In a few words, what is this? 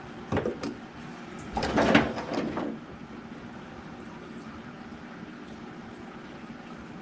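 angle grinder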